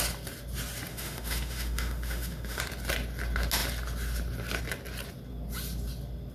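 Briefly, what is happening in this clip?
Paper banknotes being handled and slipped into a clear plastic zip pouch: soft rustling and crinkling of bills and plastic in short, scattered bursts, with a few sharper clicks.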